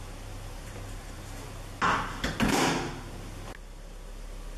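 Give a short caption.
Philips SlimStar HN3156 washing machine being set going.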